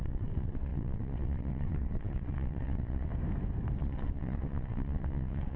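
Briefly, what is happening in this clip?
Steady low wind rumble buffeting a bike-mounted camera's microphone while riding along a gravel track, mixed with the rolling noise of the bicycle.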